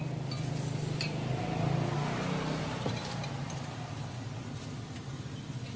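Ceramic bowls and spoons clinking a few times over a steady low engine hum, the hum swelling a little partway through.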